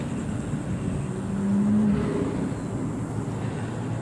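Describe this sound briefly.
An engine hum.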